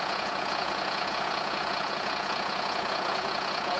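Mercedes-Benz Atego 2425 truck's diesel engine idling steadily.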